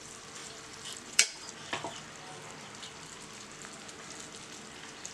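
Fig pieces simmering in a reducing sugar syrup in a nonstick frying pan, a steady sizzle and bubbling as the syrup thickens. Two brief clicks come about one and one and a half seconds in.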